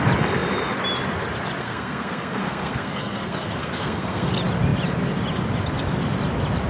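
Steady low outdoor rumble, with a scatter of short, high bird chirps from about three to six seconds in.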